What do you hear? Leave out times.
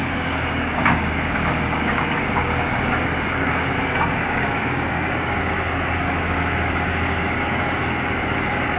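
Tata Hitachi hydraulic excavator's diesel engine running steadily.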